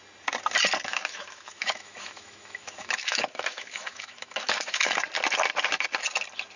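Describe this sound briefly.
Metal clinks, knocks and rattles as the sheet-metal chassis of an avionics compass computer is handled and turned over by hand.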